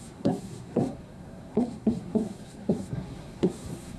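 Pen stylus tapping and stroking on the glass screen of a SMART Board interactive display while an equation is handwritten: about seven short, sharp knocks at uneven spacing, one for each stroke laid down.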